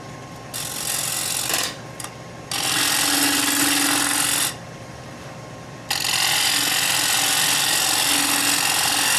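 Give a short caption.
Turning tool cutting a spinning wooden workpiece on a wood lathe: a loud rush of shavings being cut, in three passes.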